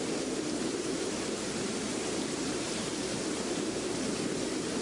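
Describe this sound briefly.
Steady, loud rush of water churned by whirlpool jets.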